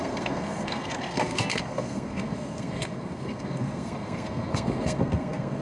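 Steady hum of a car's cabin, with a few sharp clicks and knocks from handling about a second in and again near the end.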